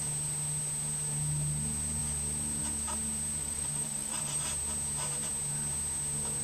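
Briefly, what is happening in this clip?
Steady low mechanical hum with a constant high-pitched whine above it, and a few faint clicks scattered through.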